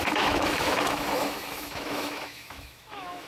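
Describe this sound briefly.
A mountain bike passing close on a dirt trail: tyres crunching over loose dirt with clicks and rattles, and a steady buzz underneath.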